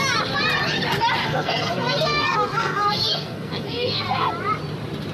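Young children's high voices shouting, squealing and chattering as they play, many short calls one after another, over a steady low hum.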